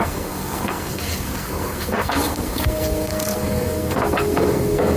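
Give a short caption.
Hammer tapping wooden dowels into glued holes in a pine board, to plug the screw heads: several light, separate knocks with irregular pauses between them.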